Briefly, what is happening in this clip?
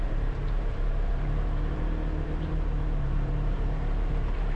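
Polaris Ranger XP 1000 Northstar side-by-side's twin-cylinder engine running steadily at low trail speed, heard from inside its closed cab, with the pitch shifting a little as the throttle changes.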